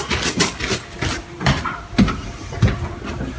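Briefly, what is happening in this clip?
Footsteps and knocks of someone walking while carrying a handheld camera.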